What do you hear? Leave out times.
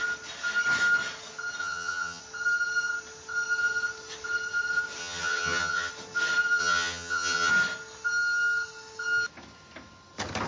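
Electric Heil side-loader refuse truck at work.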